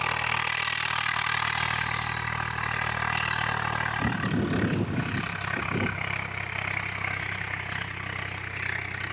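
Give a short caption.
A steady low engine hum, with a hiss that swells and fades over it.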